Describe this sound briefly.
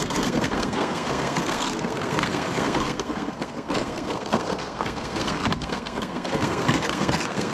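Crunching and scuffing of people walking over frozen, crusty snow with ice-fishing gear.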